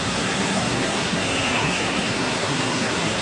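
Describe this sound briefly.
Steady rush of running water.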